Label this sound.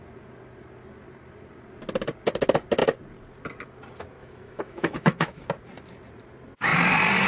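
food processor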